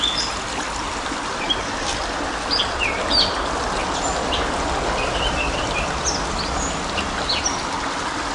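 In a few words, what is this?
stream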